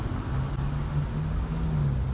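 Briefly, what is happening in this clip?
Car engine running steadily in a drive-thru line, heard from inside the cabin.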